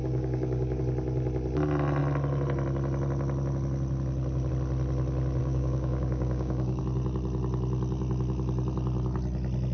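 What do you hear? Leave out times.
Lexus IS350's 3.5-litre V6 running on its first startup with PPE headers and a muffler-less custom exhaust.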